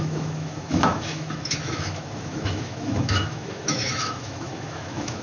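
Marinated chicken pieces sizzling in oil in a nonstick frying pan over a low flame, stirred with a silicone spatula. A steady sizzle runs underneath, with several short scrapes and knocks of the spatula against the pan.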